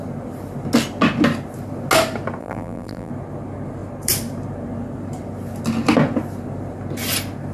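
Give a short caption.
Scattered light clicks and knocks of small objects being handled and set down on a tabletop, some in quick pairs, over a steady background hiss.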